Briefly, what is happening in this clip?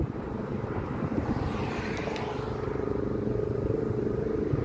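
Race-convoy vehicles, cars and motorbikes, passing one after another along the road.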